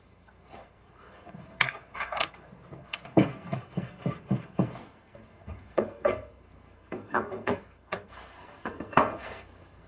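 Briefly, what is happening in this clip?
Wooden workpieces and hand tools being handled, with a scatter of knocks, clicks and rubbing.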